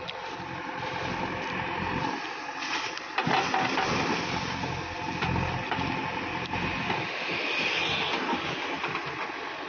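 JCB backhoe loader's diesel engine running under load as its backhoe arm digs in a trench, getting louder about three seconds in.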